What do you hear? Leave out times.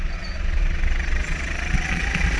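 Go-kart engine heard from onboard while lapping, its pitch rising and falling again and again as the kart accelerates out of corners and lifts off into them, over a heavy low rumble.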